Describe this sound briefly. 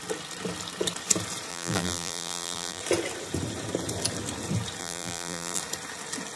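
Ham and an egg frying in oil in a small rectangular tamagoyaki pan.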